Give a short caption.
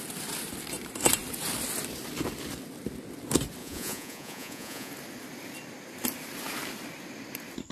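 Pumpkin leaves and vines rustling as pumpkin tops are picked by hand, with a few sharp snaps of stems breaking.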